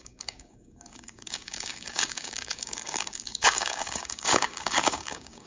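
Foil wrapper of a 2019 Bowman trading card pack crinkling as it is handled and torn open. The crinkling starts about one and a half seconds in, with the sharpest crackles a little after the middle.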